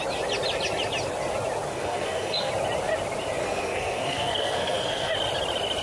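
Birds calling over steady background noise: a quick run of about eight chirps near the start, a few short sharp calls, then a long wavering trill from about four seconds in.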